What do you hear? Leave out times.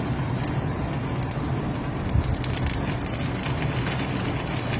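Bacon-wrapped rabbit sizzling on a rotisserie over lump charcoal in a kamado grill: fat and glaze dripping onto the hot coals make a steady hiss with light crackles.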